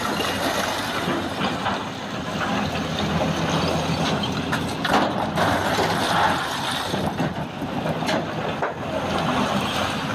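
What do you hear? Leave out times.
A hydraulic excavator's diesel engine runs under load while its bucket scrapes through broken rock.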